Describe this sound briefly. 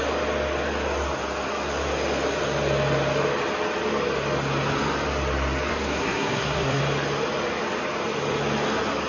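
Dyson Ball Total Clean (DC55) upright vacuum cleaner running continuously as it is pushed back and forth over carpet. Its drone swells and eases a little with the strokes.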